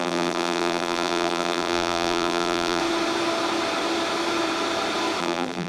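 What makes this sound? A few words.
blender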